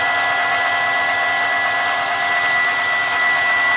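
ME1616 electric boat motor, energized by its Sevcon Gen4 controller, giving a steady high whine that cuts off suddenly near the end while the throttle does not respond. This is the sign of an encoder fault: the blue and white encoder wires between motor and controller were swapped.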